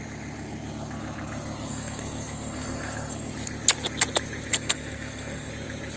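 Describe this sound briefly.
A steady engine hum, like a motor idling.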